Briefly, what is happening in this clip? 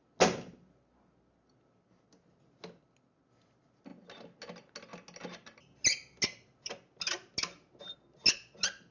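Metal clamp bars and knobs of a phone back-cover separator machine being handled and tightened.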